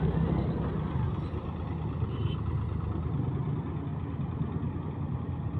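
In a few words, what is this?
tractor engine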